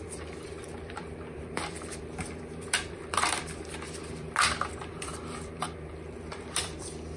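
Scattered light clicks and rustles of electrical cables and plastic connectors being handled on an e-bike's handlebar wiring, the sharpest click about four and a half seconds in, over a steady low hum.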